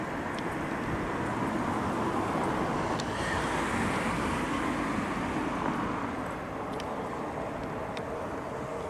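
Southern Class 377 Electrostar electric multiple unit running past on the track: a steady rumble of wheels on rail, a little louder in the middle, with a few faint clicks.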